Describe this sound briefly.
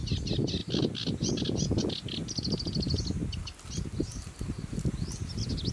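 Close rustling, clicking and crackling as roasted shellfish are handled, peeled by hand and eaten. Birds sing throughout.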